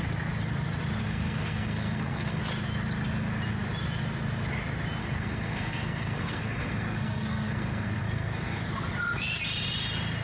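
Wild birds chirping faintly around a bird feeder, with one louder call about nine and a half seconds in, over a steady low hum.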